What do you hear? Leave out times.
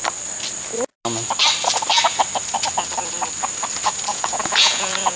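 A flock of backyard hens clucking in many short, repeated calls, with a few louder calls among them, over a steady high-pitched drone of insects.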